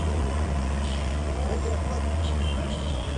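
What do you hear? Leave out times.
Street noise around a roadside accident: a steady low vehicle engine rumble under the chatter of a gathered crowd.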